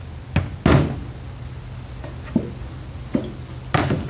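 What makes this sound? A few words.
metal part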